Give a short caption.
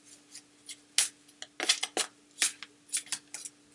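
A deck of oracle cards being shuffled by hand: irregular sharp snaps and riffling rustles of card stock, with a faint steady hum underneath.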